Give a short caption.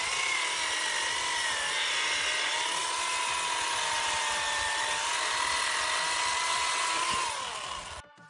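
Ribimex PRBAT20/TRO battery chainsaw, powered by two 20 V batteries, running at speed and cutting through a log.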